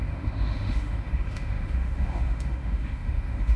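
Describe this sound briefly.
Low, steady rumble inside a car's cabin.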